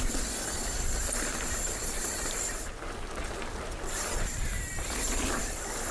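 Wind rushing over the microphone and knobby tyres rolling over packed dirt as a steel hardtail mountain bike rides a jump line at speed, with a short lull in the higher hiss about three seconds in.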